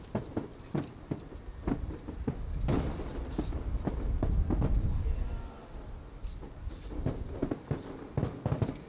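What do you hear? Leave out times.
Aerial firework shells of a starmine barrage bursting in rapid, irregular succession.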